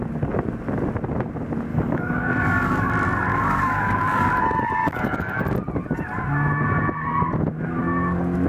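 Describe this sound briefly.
Sports car engine revving hard with its pitch rising and falling, and tires squealing as the car spins donuts, heard from inside the cabin. The squeal comes in two long stretches.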